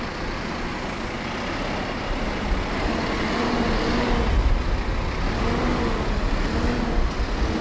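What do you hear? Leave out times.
A diesel city bus running close by amid street traffic.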